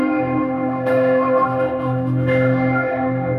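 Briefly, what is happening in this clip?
The great bell (campanone) of Scarperia's Palazzo dei Vicari swung by hand from a rope.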